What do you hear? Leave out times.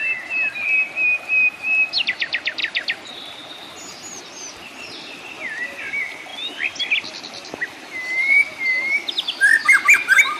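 Several forest birds singing and calling together in a morning chorus: whistled phrases, fast rattling trills and runs of repeated chips overlapping one another, over a steady background hiss.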